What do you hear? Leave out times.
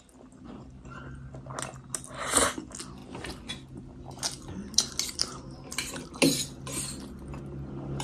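Fork and spoon clicking and scraping on a stainless steel plate of noodles.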